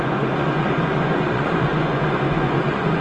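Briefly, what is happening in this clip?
A 6-inch inline duct fan running steadily, a constant rush of air with a low hum, blowing air up through a homemade tornado-vortex machine.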